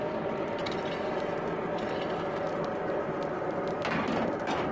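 Forge blower driving air into the charcoal fire, a steady hum with a hiss, while three loud knocks come about four seconds in.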